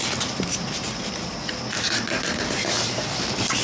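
Paper booklet being turned and opened by hand: faint rustles, scrapes and light taps of the pages, most of them about two to three seconds in.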